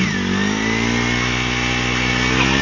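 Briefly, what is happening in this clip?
Motorcycle engine revving up and down under load.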